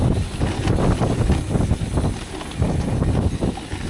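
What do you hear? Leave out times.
Mountain bike rolling fast down a damp dirt trail: tyre rumble, wind buffeting the camera's microphone, and frequent rattles and clatters of the bike over bumps.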